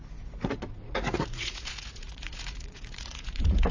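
Clear plastic wrapping crinkling as a small packaged item is handled, with a dull thump near the end.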